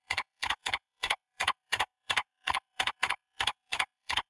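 Computer keyboard keystrokes as a chart title is typed: about fifteen short, sharp clicks at roughly three a second, with dead silence between them.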